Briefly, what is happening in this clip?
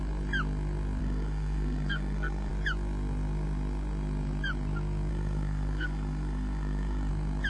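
Ospreys at the nest giving short, sharp, downward-slurred whistled calls, about a dozen at irregular intervals, some in quick pairs. A steady low hum runs underneath.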